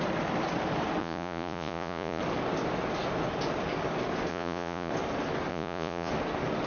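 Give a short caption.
Steady rain falling on a wet tiled terrace floor: a constant hiss with many individual drops splashing and ticking.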